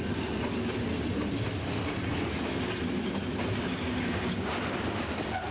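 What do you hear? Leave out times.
Freight train hopper wagons rolling steadily past at close range: a continuous rumble of steel wheels on the rails with a rapid clatter of clicks.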